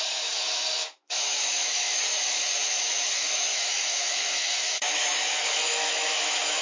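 Electric food processor motor running as it chops chicken mince: a run of about a second, a brief stop, then a steady run with a high whine.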